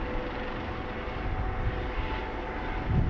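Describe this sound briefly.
Airbus Helicopters AS365/565 Dauphin running on the ground with its rotor turning: a steady turbine whine over a low rotor beat, slowly getting louder.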